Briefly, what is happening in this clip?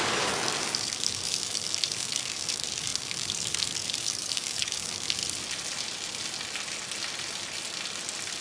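Heavy rain falling steadily, splashing onto waterlogged ground and water.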